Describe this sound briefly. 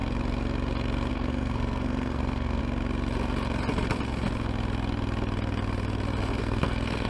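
Ariens Grand Sierra riding tractor's engine running steadily while the tractor plows snow with a front blade.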